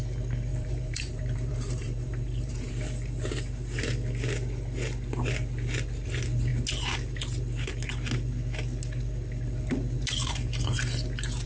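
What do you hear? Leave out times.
Someone crunching and chewing a mouthful of freezer frost: scattered crisp crunches and crackles.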